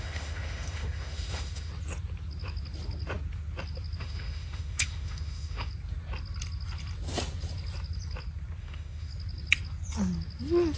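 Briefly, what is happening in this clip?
Close-up eating by hand: chewing with small wet clicks and smacks.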